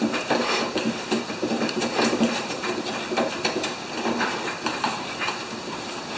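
Hands handling the control cables and a plastic cable clip on a push mower's handlebar: light, irregular clicks and rubbing.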